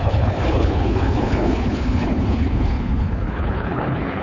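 Jet airliner engines running: a loud, steady rumble with a faint high whine that fades within the first two seconds, the noise easing a little after about three seconds.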